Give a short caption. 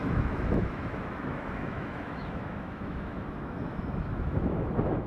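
Jet noise from the Ilyushin Il-62MGr's four rear-mounted Soloviev D-30KU turbofans on final approach.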